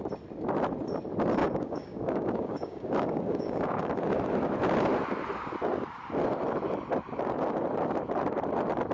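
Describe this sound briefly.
Wind buffeting the microphone while moving along a road.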